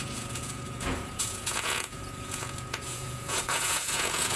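TIG welding arc on a cast-aluminium motorcycle engine case, hissing and crackling in short bursts as the arc is struck and broken. The longest burst comes near the end. A faint steady high whine sits underneath.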